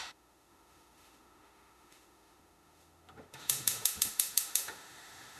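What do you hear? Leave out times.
A plastic hand burger press knocking sharply on a wooden cutting board as beef patties are pressed, two pairs of knocks.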